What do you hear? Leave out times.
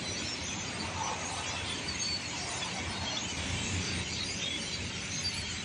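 Flock of starlings calling from a treetop: scattered short, high chirps and chatter over a steady low rumble.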